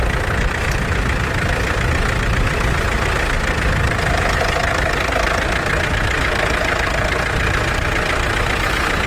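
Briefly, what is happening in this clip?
Vintage tractor engine running steadily under load while pulling a plough.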